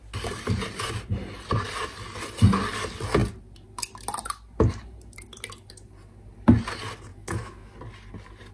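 White clay slip being stirred in a plastic bucket with a ladle and then worked by hand: irregular sloshing and scraping, with several sharp knocks of the ladle against the bucket.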